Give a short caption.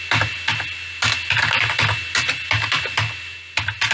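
Computer keyboard typing.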